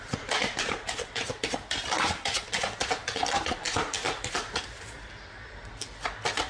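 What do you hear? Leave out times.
A tarot deck being shuffled by hand: two spells of quick snapping clicks from the cards.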